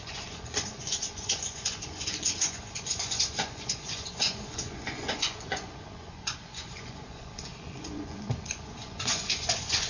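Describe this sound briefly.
Close-up handling of a small plastic toy lipstick.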